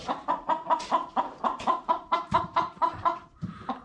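A flock of laying hens clucking, a quick run of short overlapping clucks, about five a second.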